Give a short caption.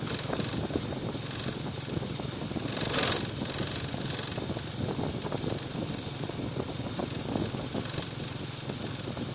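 Small motorcycle engine running at a steady cruise on a rough dirt and gravel road, with tyre and gravel noise and a few bumps from the uneven surface.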